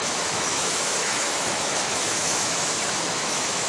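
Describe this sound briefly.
Automated greenhouse pot-handling machinery running, a steady hiss-like noise from the pot-placing gripper and conveyors.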